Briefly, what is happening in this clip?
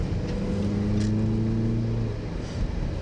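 A car driving, heard from inside the cabin.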